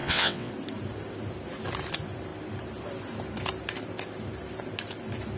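A deck of oracle cards being riffle-shuffled by hand: a quick, loud flutter of cards in the first half-second, then scattered light clicks and taps as the cards are handled.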